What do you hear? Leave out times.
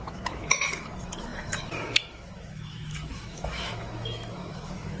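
Close-up eating sounds: hands mixing rice with curry gravy on clay plates, with many small wet clicks and squelches, plus chewing.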